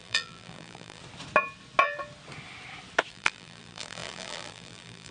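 Metal pan being handled and set down, giving a few sharp clanks and knocks; the two loudest, about one and a half seconds in, ring briefly. Lighter clicks follow, then the soft rustle of a plastic bag.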